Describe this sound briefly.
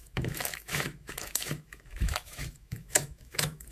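Hands squeezing and stretching clear slime packed with foam beads.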